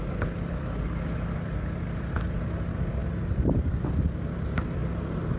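Steady low rumble of road traffic, with a few faint clicks and one brief louder sound about three and a half seconds in.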